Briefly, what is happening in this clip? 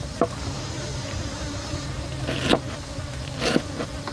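Kitchen knife chopping pineapple on a wooden cutting board.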